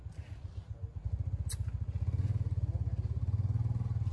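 An engine running with a fast low pulse, growing louder about one and a half seconds in, with one sharp click a little before that.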